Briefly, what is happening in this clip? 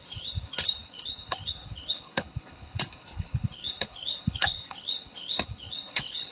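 A blade chopping cassava stems into short planting cuttings.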